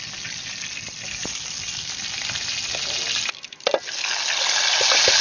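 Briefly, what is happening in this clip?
Fish pieces frying in hot oil in a small metal karahi, sizzling, while a slotted spoon turns them.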